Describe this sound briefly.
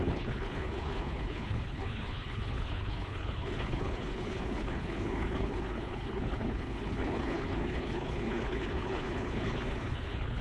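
Honda Super Cub C125's single-cylinder four-stroke engine and exhaust running while riding, its note changing a few times with the throttle.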